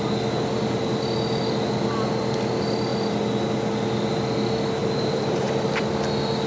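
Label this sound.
insects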